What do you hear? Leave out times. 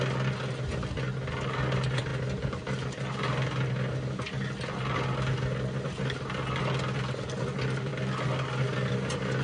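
Harbor Freight electric cement mixer running, its motor humming steadily while the drum turns and the concrete mix and stones tumble and scrape inside.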